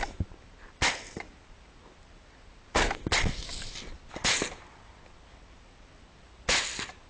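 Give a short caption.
Rifle shots, about eight in all, fired in quick irregular succession: a pair close together.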